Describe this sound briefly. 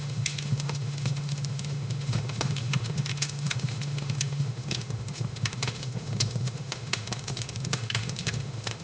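Wood fire crackling in an open fireplace: frequent irregular snaps and pops from the burning logs, over a steady low hum.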